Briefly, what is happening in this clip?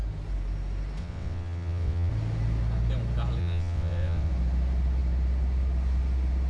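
Truck engine running, heard from inside the cab while driving.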